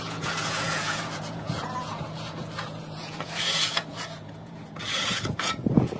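Metal blade of a long-handled digging shovel scraping snow off a concrete walkway in several rasping strokes.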